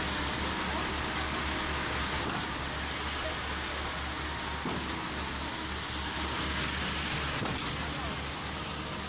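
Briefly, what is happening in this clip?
Diesel engines of a concrete pump and mixer truck running steadily with a low throb, while concrete is fed from the mixer chute into the pump hopper.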